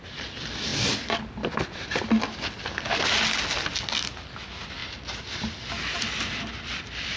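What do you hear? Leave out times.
Paper cover sheet of a diamond painting canvas rustling and crinkling as it is handled, lifted and folded back, with scattered small clicks and taps.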